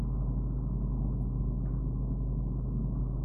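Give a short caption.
Steady low hum at an even level, with a faint steady higher tone over it and a few faint high ticks now and then.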